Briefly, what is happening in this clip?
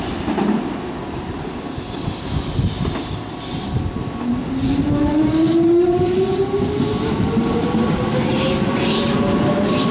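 Keihan electric train running past on the rails: wheel rumble and clatter builds up and stays loud.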